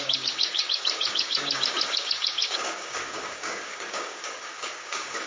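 A ciblek songbird singing a fast, even trill of about twenty sharp chirps over roughly two and a half seconds, then stopping. People talk quietly in the background.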